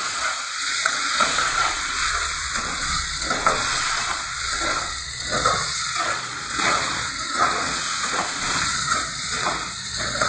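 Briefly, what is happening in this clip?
Tomato, garlic and green-chilli paste sizzling in mustard oil in a nonstick kadai, with a spatula scraping through it in repeated quick strokes. The paste is being fried down for a masala base.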